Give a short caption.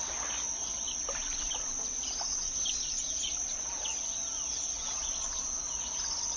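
Forest ambience of a continuous high-pitched chorus of crickets.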